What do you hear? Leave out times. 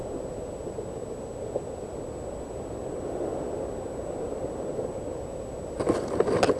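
Steady wind noise on a trail camera's built-in microphone in hurricane winds.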